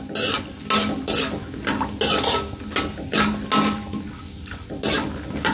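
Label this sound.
stirring spoon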